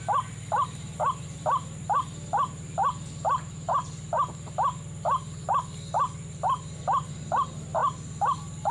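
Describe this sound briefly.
White-breasted waterhen call played as a lure.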